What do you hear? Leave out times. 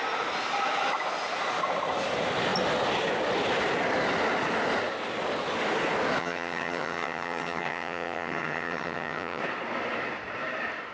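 JR West 681 series electric limited express train running through a station at speed.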